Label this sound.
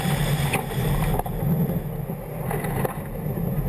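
rally car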